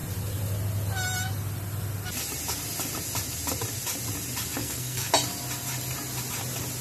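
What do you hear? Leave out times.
Potatoes being sliced on the slicing blade of a steel box grater: irregular scraping strokes over a steady background hiss.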